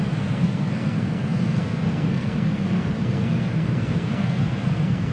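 A pack of single-cylinder clone kart engines running steadily at low speed on the pace laps, one even drone.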